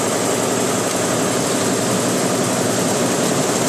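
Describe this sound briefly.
Computerized embroidery machine running, its needle head stitching metallic silver cord onto fabric in a steady, continuous mechanical clatter.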